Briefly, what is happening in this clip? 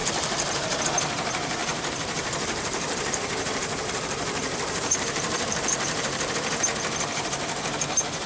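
Claas combine running with its F535 MaxFlex 35-foot flex header.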